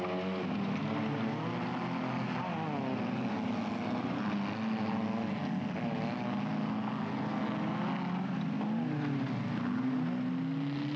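Engines of several folkrace cars revving up and down as they race on a dirt track, more than one engine audible at once with pitches rising and falling independently.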